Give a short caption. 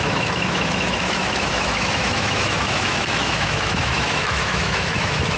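Scania R420 truck's diesel engine running steadily at idle.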